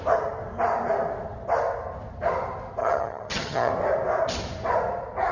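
Female protection dog barking at a decoy in a rapid string of barks, nearly two a second, while lunging against her leash. It is aggressive barking, what the trainer calls the true aggression coming out of her.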